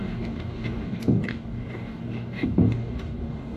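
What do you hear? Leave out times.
Small clicks, taps and rustles of cables and plastic parts being handled and threaded through a quadcopter frame, over a steady low hum.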